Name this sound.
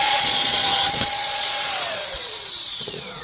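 angle grinder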